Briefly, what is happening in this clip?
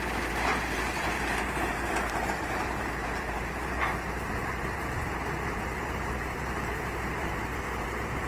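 Case Maxxum 125 tractor running steadily while driving a baler-wrapper that wraps a round bale in film.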